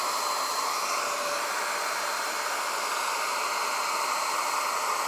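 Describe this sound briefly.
Bissell Spot Clean Pro carpet extractor running, its suction motor giving a steady whine over rushing air as the hand-tool nozzle draws foamy dirty water out of a car floor mat.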